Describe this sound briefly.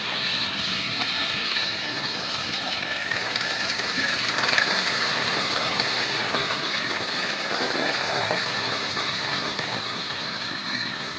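Hornby OO-gauge model locomotives running round a layout pulling wagons: small electric motors whirring steadily with the wheels rattling on the track, swelling briefly a couple of times as a train passes close.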